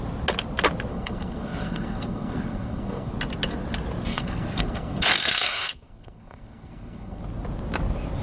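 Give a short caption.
Metal clinks of a socket and tools working the axle retainer nuts of a 7.25 Mopar rear axle, with two short bursts from a cordless drill-driver spinning the 9/16 nuts off. Each burst cuts off abruptly.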